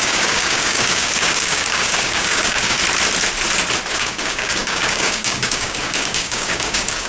Port Carlisle, Cumbria, UK - Hailstorm
Hail falling on plastic roof. ST350 mic, binaural decode
United Kingdom, European Union, 26 April 2013, 15:20